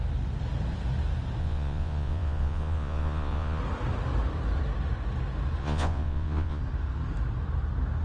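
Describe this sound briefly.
Steady low rumble of wind and rolling road noise on a moving action camera's microphone.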